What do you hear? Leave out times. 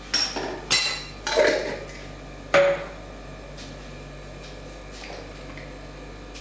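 A spoon knocking against the rim of a ceramic bowl to shake off thick pepper sauce.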